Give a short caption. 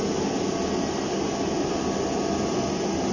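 Supersound wide-belt wet sanding machine running with a steady, even noise as a WPC door panel feeds through it.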